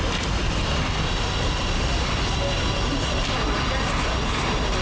Sound effects > Human sounds and actions
MALLORCA TOWN 01
Recorded around a mixed-use neighbourhood of Palma in the early evening. A side street near a busier main road. Recorded with a Zoom H6, compressed slightly
foley, mallorca, ambience, town